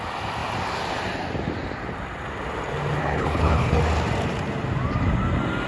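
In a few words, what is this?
tow truck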